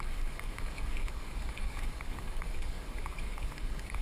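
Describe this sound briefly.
Specialized FSR Pro mountain bike ridden over a dirt singletrack, heard through a helmet-mounted GoPro HD: a steady low rumble of wind and motion on the camera, with irregular small clicks and rattles from the bike and tyres on the trail.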